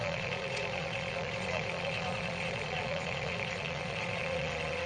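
Engine of a self-propelled orchard harvesting platform running steadily at low revs, with a steady whine over the engine note. Faint voices underneath.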